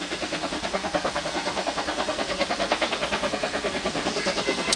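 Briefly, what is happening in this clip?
BR Standard 9F 2-10-0 steam locomotive under way, its exhaust beats coming fast and close together. The sound grows steadily louder from faint to loud as the engine approaches and draws level.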